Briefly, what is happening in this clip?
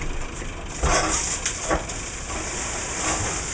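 Pots and utensils being handled at the stove.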